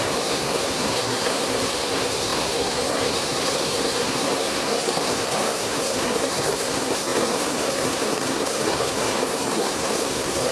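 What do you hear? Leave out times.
Brush-roller potato peeling and washing machine running steadily: an even motor hum over the hiss of water spray and the rollers churning the potatoes, with a couple of faint knocks.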